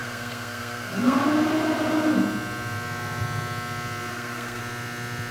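Steady hum of the Altendorf F45 Elmo sliding table saw. About half a second in, its motorized blade-height adjustment runs for roughly a second and a half, a whine that rises and then falls in pitch as it drives the blade to the height set on the control panel.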